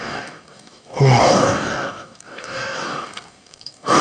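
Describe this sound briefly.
A man breathing slowly and heavily while sitting in ice-cold water.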